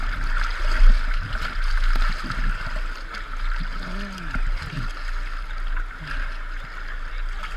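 Fast whitewater river current rushing and splashing right around a microphone riding at water level, with a steady low rumble of water buffeting the camera.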